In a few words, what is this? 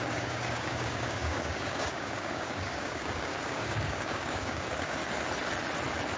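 rain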